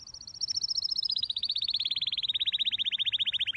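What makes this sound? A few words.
canary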